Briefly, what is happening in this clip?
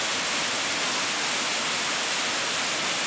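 Spring-fed mountain river rushing down mossy rock cascades and rapids: a loud, steady rush of white water with no break.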